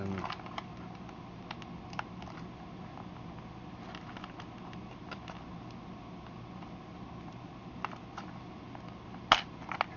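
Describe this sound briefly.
Light plastic clicks and taps from a Galoob Action Fleet Millennium Falcon toy being handled, its small moving parts clicking, over a steady low hum.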